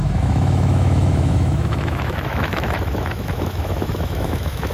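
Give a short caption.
Motorcycle engines running in a moving group ride, under a heavy low rumble of wind buffeting the microphone of a camera riding on a motorcycle.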